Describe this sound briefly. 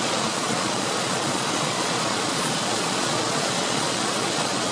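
Siklawa waterfall cascading over rock: a steady, even rush of falling water.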